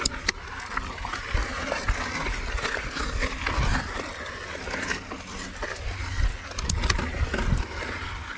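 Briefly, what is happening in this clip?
Mountain bike climbing over loose, chunky rock: tyres rolling and crunching on stones, with the bike rattling and a few sharp knocks as it hits rocks. The rider breathes hard from the effort of the technical climb.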